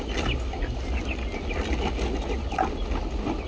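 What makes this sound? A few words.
chicken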